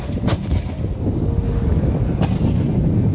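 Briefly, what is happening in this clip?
Fireworks going off in quick succession: a dense, continuous rumble of booms.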